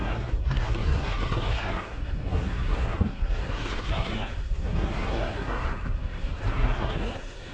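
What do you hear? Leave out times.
Skis scraping and hissing over snow through a run of turns.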